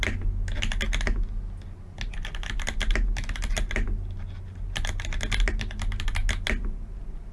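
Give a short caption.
Typing on a Novelkeys NK65 Entry Edition mechanical keyboard.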